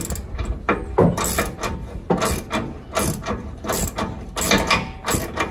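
Ratchet wrench clicking in short back-and-forth swings, about two a second, as the D-ring mounting bolts are tightened.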